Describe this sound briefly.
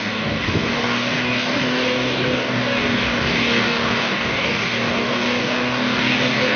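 Powered parachute's engine and pusher propeller running hard through the takeoff roll and climb-out.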